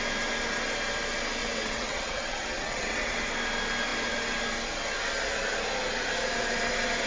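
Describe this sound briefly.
Handheld hair dryer running steadily, blowing wet acrylic pour paint across a canvas.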